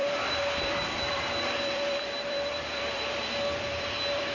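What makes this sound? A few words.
motor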